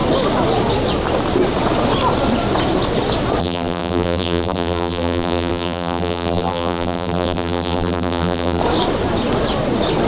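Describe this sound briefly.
Outdoor park ambience: many small birds chirping in short high calls throughout, over a steady low murmur of distant people.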